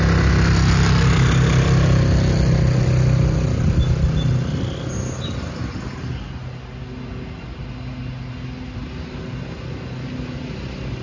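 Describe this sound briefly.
Chinese 150cc scooter's four-stroke single-cylinder engine pulling away.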